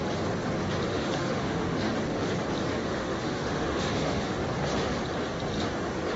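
Eizan Electric Railway electric train with nose-suspended traction motors running at speed on the Kurama Line, heard from on board: steady wheel-and-rail running noise with several sharp clicks.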